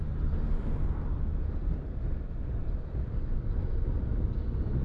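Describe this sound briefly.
Motorcycle engine running under way, with wind and road noise.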